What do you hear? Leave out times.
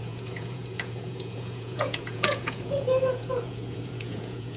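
Soy sauce poured from a bottle into a pot of broth, a faint trickle of liquid, over a steady low electrical hum.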